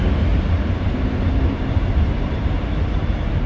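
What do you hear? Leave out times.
PKP class ET22 (201E) electric locomotive running through the station.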